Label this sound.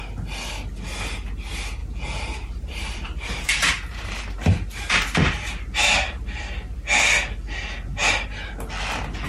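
breathing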